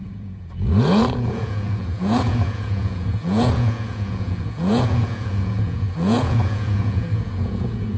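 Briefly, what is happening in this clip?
Porsche 718 Cayman GT4's 4.0-litre flat-six breathing through an Fi valvetronic cat-back exhaust with secondary catless pipes, idling and free-revved in short blips.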